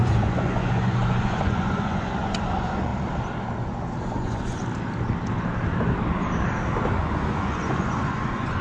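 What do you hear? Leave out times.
Steady interstate highway traffic noise.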